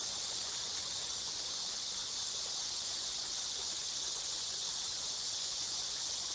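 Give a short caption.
Steady high-pitched buzz of an insect chorus in the riverside grass.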